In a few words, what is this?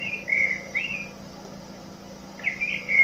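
bird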